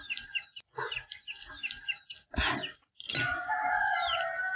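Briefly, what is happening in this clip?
A rooster crowing.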